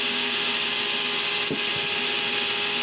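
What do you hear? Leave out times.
Sawmill band saw running steadily as it cuts lengthwise through a terap log, a fibrous timber.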